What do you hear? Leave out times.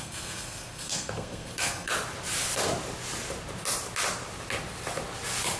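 An exercise mat being handled and unrolled on a laminate floor.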